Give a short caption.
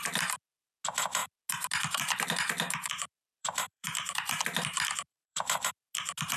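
Typewriter-style keystroke sounds, one crisp clack for each key typed on a computer keyboard set to sound like an old typewriter. They come in quick runs of typing broken by short pauses.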